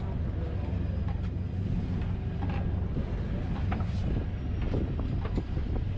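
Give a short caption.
A charter fishing boat's engine idling with a steady low drone under wind buffeting the microphone, and scattered knocks and clicks of gear on deck.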